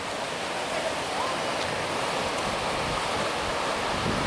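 High-tide surf washing up a boat ramp and spilling across the pavement: a steady rush of moving water.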